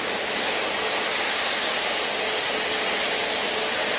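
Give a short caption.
Jet airliner engines running loud and steady: an even rushing noise with faint whining tones that holds for the whole stretch.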